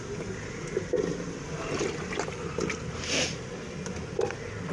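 Chunks of raw potato and cooking banana dropped by hand into a metal pot of fried onions and tomatoes: a handful of short, separate knocks and plops.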